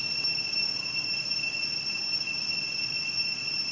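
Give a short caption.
Forest insects, likely cicadas, droning as a steady high-pitched whine at an unchanging pitch.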